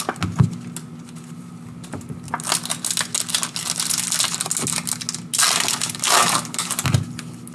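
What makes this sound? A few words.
foil wrapper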